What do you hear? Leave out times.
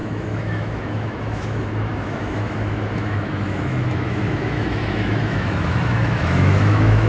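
Street traffic: a motor vehicle's engine running close by.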